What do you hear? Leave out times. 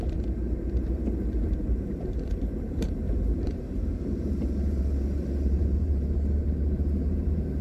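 Car driving along a road, heard from inside the cabin: a steady low engine and road rumble with a faint humming tone and a few light ticks.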